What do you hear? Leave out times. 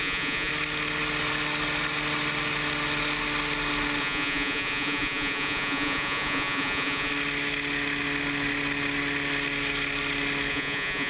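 Paramotor engine and propeller running steadily under power.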